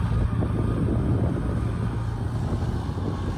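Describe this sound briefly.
Diesel engine of a Kubota DC-70 rice combine harvester running steadily as the machine drives across the field, its level easing slightly as it moves off.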